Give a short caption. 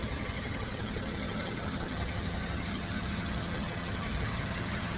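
Car engine started by push button.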